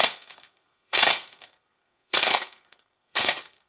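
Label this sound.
airsoft gun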